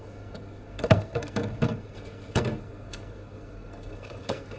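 Several sharp knocks and clunks in a stainless steel sink, bunched between about one and three seconds in, with a single one near the end: a metal drain strainer stopper being seated and a plastic washing-up bowl set down in the basin.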